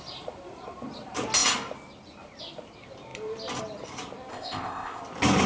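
Corrugated-metal garden gate rattling and banging twice, about one and a half seconds in and again near the end, as its jammed latch is worked by hand. Birds chirp faintly in between.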